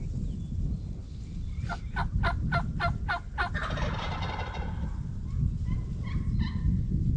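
Wild turkey gobbling: a quick rattling run of notes about one and a half seconds in, then more gobbling near the end, over a steady low wind rumble on the microphone.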